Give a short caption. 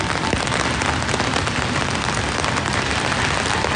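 Steady rain falling on the street and pavement, with occasional sharp drips.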